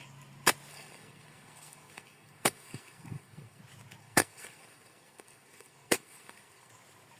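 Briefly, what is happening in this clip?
Homemade hole punch, a serrated metal can on a pole, pressed through plastic mulch film on a planting bed.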